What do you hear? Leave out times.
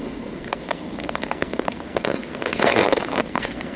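Footsteps crunching and squeaking in dry, frozen snow, in an irregular run of short crunches and clicks.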